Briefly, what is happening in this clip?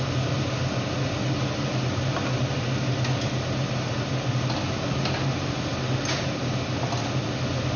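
Steady mechanical hum of a kitchen appliance motor, like a fan.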